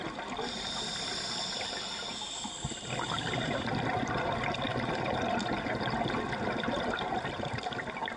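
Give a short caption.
Scuba diver breathing through a regulator.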